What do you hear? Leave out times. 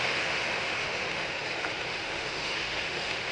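Idli cubes going into hot oil for deep frying.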